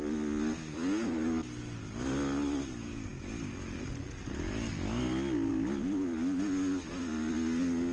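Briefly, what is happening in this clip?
Motocross dirt bike engine under hard racing throttle, its pitch climbing and falling over and over as the rider revs through the gears and shuts off the throttle, heard from the rider's helmet camera.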